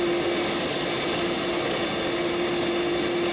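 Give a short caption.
Airbus A330-200 MRTT tanker's two turbofan engines running at taxi power, a steady whining drone with a strong low hum and higher whistles.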